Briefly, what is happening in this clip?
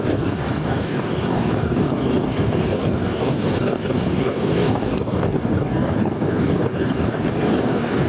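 Steady wind rush on the microphone mixed with the road and engine noise of a moving vehicle, loud and unbroken throughout.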